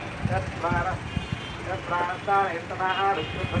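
People talking in short phrases over a low, irregular rumble.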